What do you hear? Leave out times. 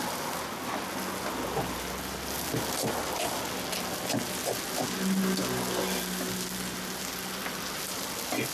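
Food frying in a hot wok: a steady sizzling hiss.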